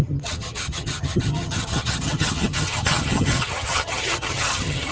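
Street chalk being rubbed over pavement in quick, repeated back-and-forth strokes, colouring in a large area. It starts about half a second in.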